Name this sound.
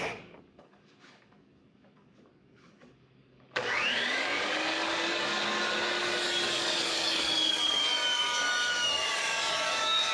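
miter saw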